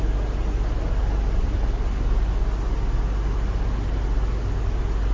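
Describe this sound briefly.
Steady low rumble with hiss throughout.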